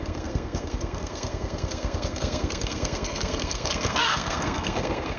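Motorcycle engine running steadily close by, with a fast even low pulse. A brief loud shout cuts in about four seconds in.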